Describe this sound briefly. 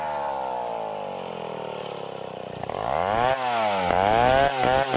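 Stihl 070 two-stroke chainsaw ripping lengthwise through a log, its engine held at a steady high speed under load with a slight waver.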